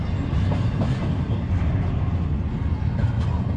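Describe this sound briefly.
Double-stack intermodal freight cars rolling past at close range: a steady rumble of steel wheels on rail, with occasional clicks as the wheels pass over rail joints.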